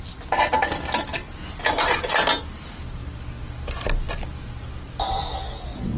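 Several short bursts of metallic clicking and scraping, the loudest about one and a half to two and a half seconds in: a screwdriver working the rusty slotted screws of an old sheet-steel card shuffler, and small steel screws and parts being set down on a wooden workbench.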